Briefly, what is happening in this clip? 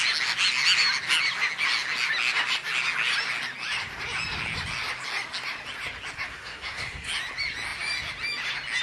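A large feeding flock of gulls, herring gulls among them, cackling and yelling over one another in a continuous din of overlapping cries as they feast on a swarm of krill at the surface.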